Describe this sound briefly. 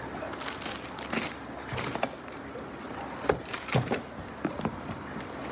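Cardboard shipping boxes and their plastic wrapping being handled: a scatter of light knocks and rustles over a steady low hiss.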